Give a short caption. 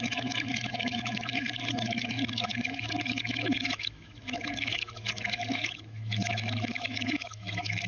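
A stream of water pouring and splashing into an earthenware jar.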